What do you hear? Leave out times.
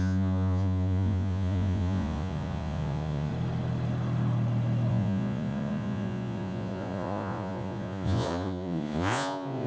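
Audi S4's supercharged 3.0-litre V6 through an AWE Track exhaust with non-resonated downpipes, idling after a cold start.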